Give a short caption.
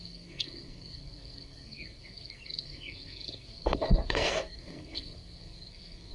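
Crickets chirping in a steady, even, high pulse through an evening field.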